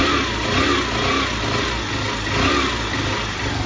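Honda CB Shine 125's single-cylinder four-stroke engine running on choke just after a cold morning start, revved up and down in several short throttle blips. It would not start without the choke; the mechanic puts its hard cold starting down to a carburettor mixture set lean for fuel economy.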